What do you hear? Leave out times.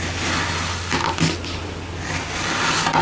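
Knife blade slicing down through a molded block of kinetic sand and tapping the hard tabletop beneath.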